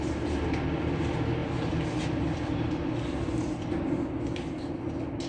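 Steady machine hum with a few faint clicks.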